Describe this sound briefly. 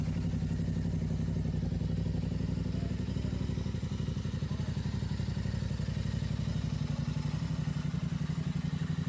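Royal Enfield Interceptor 650's parallel-twin engine idling steadily.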